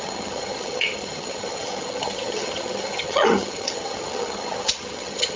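Mouth sounds of a person eating ice cream: a few soft lip-smacking clicks while chewing. About halfway through comes a short vocal squeak that slides down in pitch.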